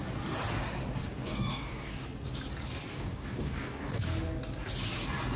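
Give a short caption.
Young kittens mewing, several short high calls that arch up and fall, with their claws scrabbling on the cardboard walls of the box.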